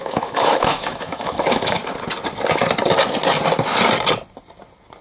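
A small toy figure's boxed packaging being handled and opened: a run of rapid clicks and crinkles, with one sharp click about half a second in, stopping about four seconds in.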